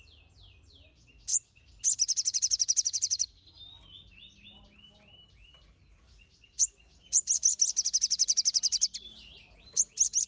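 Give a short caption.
A caged sunbird singing.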